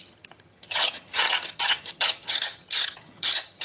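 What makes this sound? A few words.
carving tool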